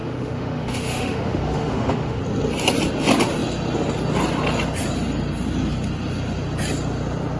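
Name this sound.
footsteps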